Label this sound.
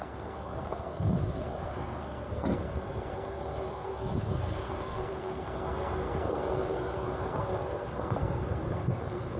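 insect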